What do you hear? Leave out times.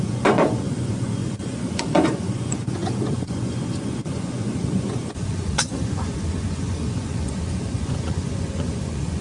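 Metal carburetor parts clicking a few times as they are handled and taken apart over a steady low background.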